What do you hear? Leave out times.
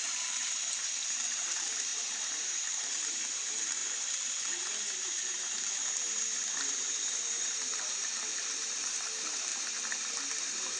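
Tap water running steadily into a glass measuring cup.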